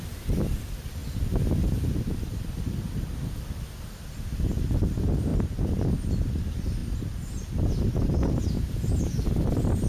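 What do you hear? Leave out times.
Wind buffeting the microphone in gusts, a low rumble that swells and fades repeatedly.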